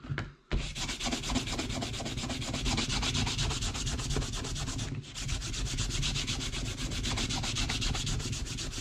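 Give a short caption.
240-grit Abranet mesh abrasive rubbed quickly back and forth over a sheet of birch bark, sanding off the fine curls to smooth its surface.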